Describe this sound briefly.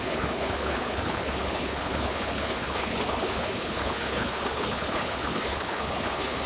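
Steady rushing of a motorboat's churning propeller wake at the stern, over the low, even drone of its engine.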